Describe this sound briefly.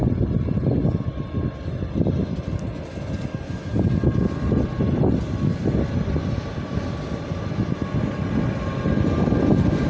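A locomotive-hauled train passing close by.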